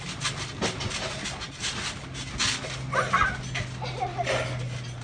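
Giant balloon rubbing and bumping against the children and the trampoline net: a run of short rustling swishes about twice a second, with a brief high squeal about three seconds in.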